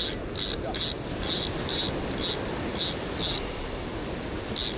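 Fishing reel being cranked, giving short high ticks about two a second, with a break of about a second before a last one near the end, over a steady rush of surf and wind.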